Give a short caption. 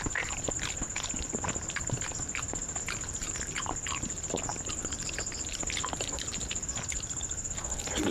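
Close-up eating sounds: wet mouth clicks and smacks of a person chewing mouthfuls of rice and curry eaten by hand, with fingers mixing food on a steel plate, over a steady high-pitched whine.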